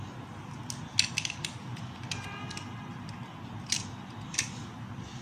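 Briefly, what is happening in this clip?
Plastic Lego bricks clicking and tapping as they are handled and pressed together onto a small model, a handful of sharp clicks scattered through, over a faint steady low hum.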